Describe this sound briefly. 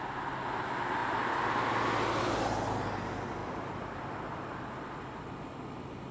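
Road traffic passing a roadside: two vehicles go by close.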